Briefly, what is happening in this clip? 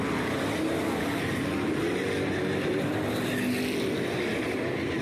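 Several street stock race cars' engines running hard at once, loud and steady, their pitches overlapping and wavering up and down as the cars race past.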